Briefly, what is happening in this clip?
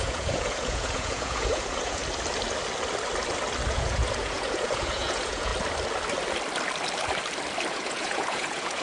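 Shallow rocky stream running steadily.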